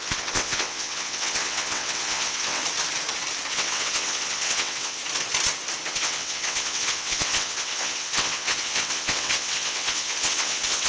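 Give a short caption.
Heavy rain mixed with hail falling on concrete paving: a dense, steady hiss with many sharp ticks of stones striking.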